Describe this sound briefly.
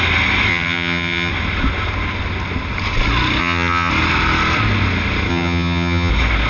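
The single-cylinder engine of a 2009 Suzuki King Quad 500 ATV running steadily while riding along a dirt trail, mixed with tyre and trail noise.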